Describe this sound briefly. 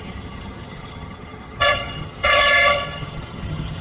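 Heavy-load lorries' air horns sounding on a downhill hairpin: a faint short toot.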